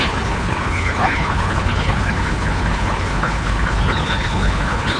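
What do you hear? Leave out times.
Outdoor park ambience.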